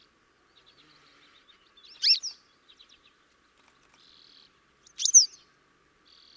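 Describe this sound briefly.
A flock of small songbirds chirping and twittering densely, with many short high calls overlapping.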